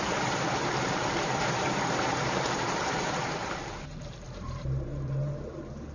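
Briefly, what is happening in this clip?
Liver in a red, spicy sauce (kebda mchermla) simmering in a frying pan.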